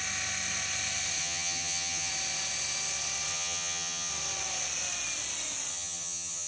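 Blade 500 electric RC helicopter's motor and rotor running with a high whine, sitting on the ground after landing. About halfway through, the pitch starts to fall as the rotor winds down.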